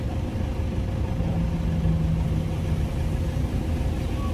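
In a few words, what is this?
truck engine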